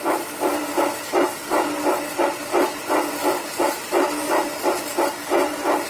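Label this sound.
model train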